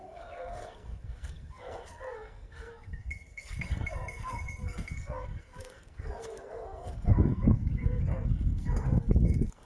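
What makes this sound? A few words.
hunting dog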